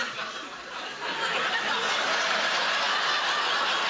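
Studio audience laughing, easing a little about half a second in and then swelling again and holding.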